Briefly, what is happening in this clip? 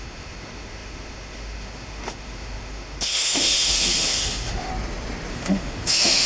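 An electromagnetic sheet metal brake being worked. A low steady hum runs for the first two-thirds and stops at a sharp click.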